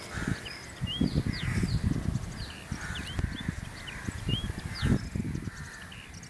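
Close, low knocking and rustling from hands working through a juniper bonsai's foliage, plucking out old growth. Small birds chirp short upswept calls again and again behind it.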